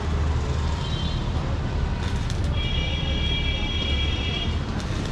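A steady low mechanical rumble, with a high, steady ringing tone held for about two seconds in the middle.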